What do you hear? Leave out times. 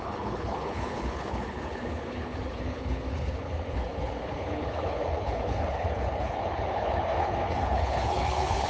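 Semboku Rapid Railway 3000 series electric train pulling out of the station and gathering speed.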